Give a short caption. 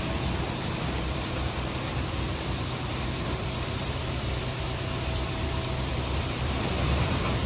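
A nu-star Soft Touch Plus hydraulic-drive friction rollover car wash running: a steady rushing noise with a low hum.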